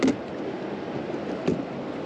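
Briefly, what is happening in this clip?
A trout being scooped from the water in a rubber-mesh landing net, with water splashing and dripping over a steady wash of water.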